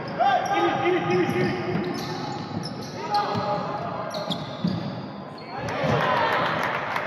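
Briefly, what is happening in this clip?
A basketball being dribbled on a wooden indoor court, with sneakers squeaking and players shouting, all echoing in a large gym.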